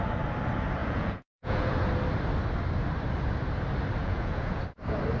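Steady roar of the American Falls at Niagara, falling water heard from across the river. It cuts out briefly twice, about one and a half and about four and a half seconds in.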